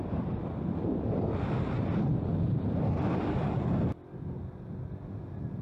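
Wind rushing over the microphone of a camera on a moving scooter, swelling, then breaking off suddenly about four seconds in to a quieter steady noise.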